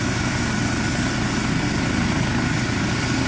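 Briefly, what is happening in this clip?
Eurocopter EC135 air-rescue helicopter running on the ground with its main rotor turning, before lift-off: steady twin-turbine whine with a high constant tone over the rotor's low rumble.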